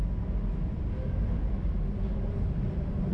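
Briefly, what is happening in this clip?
Madrid Metro Line 10 train running steadily: a continuous low rumble with a faint steady hum above it.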